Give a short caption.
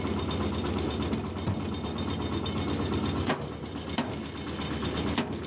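A tractor engine running steadily, with scattered knocks and rattles over it.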